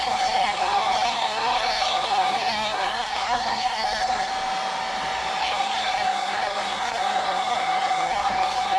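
Handheld Conair hair dryer running steadily, a rush of air with a steady whine, blowing on freshly airbrushed paint on a fishing lure to dry the coat. It cuts off near the end.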